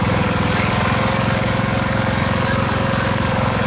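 Craftsman riding lawn tractor's engine running steadily, a fast even pulsing throughout.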